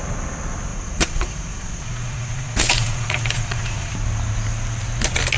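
A few sharp clicks and snaps of sticks and twigs being handled while a bent-stick snare trap is set, the loudest about two and a half seconds in, over a steady high whine.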